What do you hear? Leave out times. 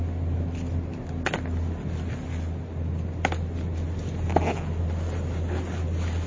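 Bubble-wrap packaging being unwrapped and its packing tape cut with a utility knife: plastic crinkling and rustling, with four sharp clicks spread through.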